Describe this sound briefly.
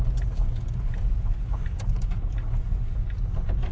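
Tesla Model S Plaid driving on the road: a steady low tyre and road rumble with no engine note, as the car is electric. Scattered faint ticks run through it.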